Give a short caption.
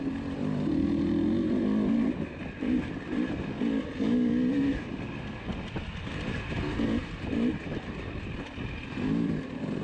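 KTM 300 XC two-stroke dirt bike engine being ridden hard on a tight woods trail.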